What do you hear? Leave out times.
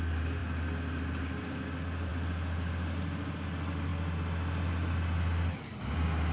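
Komatsu GD405A motor grader's diesel engine running steadily as it works gravel aggregate, growing much louder as the grader comes close.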